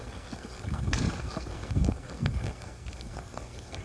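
Hoofbeats of a horse spinning at speed on soft arena dirt: muffled thuds in an uneven rhythm, with one sharper click about a second in.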